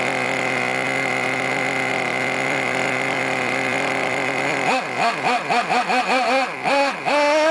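Traxxas T-Maxx 2.5R's small two-stroke nitro engine idling steadily, then blipped with several quick throttle revs from about four and a half seconds in, rising into a longer held rev near the end.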